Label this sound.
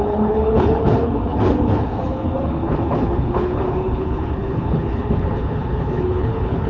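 subway train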